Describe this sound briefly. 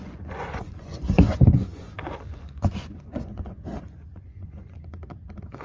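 Small scrapes and clicks of a wooden toothpick prying the stem ends out of green ume plums held in the fingers, with a few sharper clicks.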